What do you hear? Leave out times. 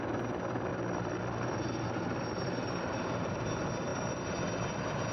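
Erickson S-64 Air-Crane heavy-lift helicopter flying in close: the steady noise of its big rotor with the high whine of its twin turbine engines over it.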